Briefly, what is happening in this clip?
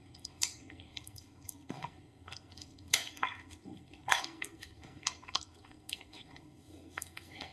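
Soft, irregular wet squelching and small splats as a bare hand squeezes and crumbles clotted goat's blood in an aluminium bowl.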